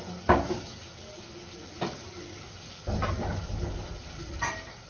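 Kitchen work sounds: a few sharp knocks and clinks of pots and utensils on a counter, with a short stretch of low clattering noise about two and a half seconds in.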